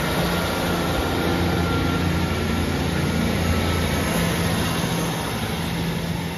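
Northern Class 150 Sprinter diesel multiple unit 150275 running its diesel engines as it draws out of the station: a steady, even-pitched low engine drone that eases off slightly about halfway through.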